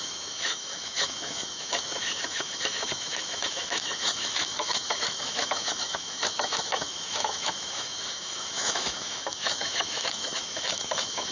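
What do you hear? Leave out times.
Blade scraping and shaving bark off a green wooden pole in short, irregular strokes, with pauses between bursts of strokes.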